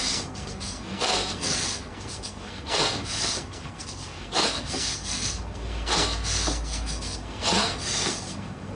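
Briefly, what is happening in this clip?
A man breathing hard through an elevation training mask (Training Mask 2.0) while exercising.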